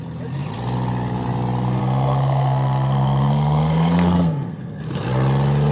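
Off-road 4x4's engine revved hard under load, its pitch climbing steadily, dropping off briefly about four seconds in, then climbing again.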